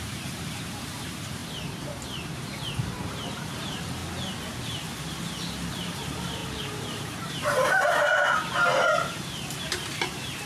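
A rooster crowing once, about seven seconds in, the loudest sound here. Under it runs a steady series of short, high falling chirps, about two a second, and two sharp clicks come just after the crow.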